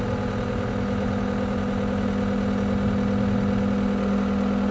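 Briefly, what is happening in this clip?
John Deere 333G compact track loader's diesel engine idling steadily.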